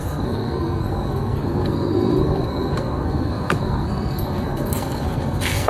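Crickets chirring steadily in a single high, even tone over low outdoor ambience. A faint click a little before three and a half seconds in and a sharper knock near the end.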